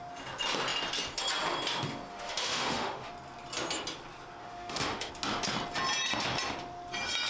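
Steel pieces clanking and clattering against the slats of a vertical CNC plasma table as its electromagnets switch on and off under the moving gantry. The clanks come in repeated bursts with a metallic ring. A steady whine from the gantry's motion comes and goes between them. The noise dies away near the end.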